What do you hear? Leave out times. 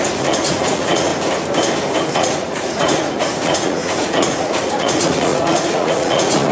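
Deutz type A horizontal stationary gas engine running at a steady pace. Its crosshead and valve gear make an even mechanical clatter.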